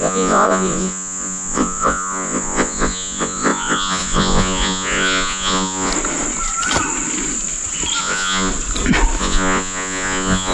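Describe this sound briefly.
Insects keep up a steady high-pitched drone, with short bird chirps here and there. Irregular close knocks and rustles run through it.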